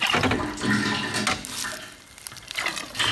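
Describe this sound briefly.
Old hand-cranked motor-oil dispensing pump being worked: irregular scraping and clanking of its rusty mechanism, with a couple of sharp metal knocks, as liquid spurts and splashes out. The liquid is old water left in the pump, not oil.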